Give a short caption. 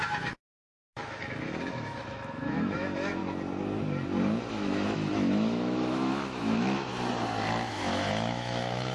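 A vehicle engine revving up and down again and again as it is driven on ice.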